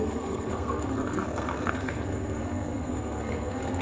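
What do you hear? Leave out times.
Tea being poured from an aluminium saucepan through a plastic strainer into a jar: a faint, steady trickle of liquid.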